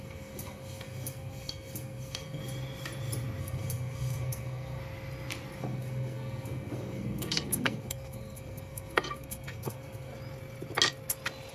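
Wooden rolling pin rolled back and forth over a round rolling board, rolling out a stuffed gul poli: a low rumble that swells and eases with each pass, with a few sharp clicks and clinks in the second half.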